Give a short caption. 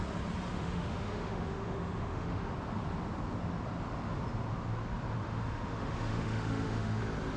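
City street traffic.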